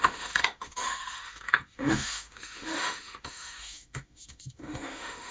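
A sheet of cardstock being folded in half and pressed flat on a wooden tabletop: stiff paper rustling and scraping in short, irregular bursts.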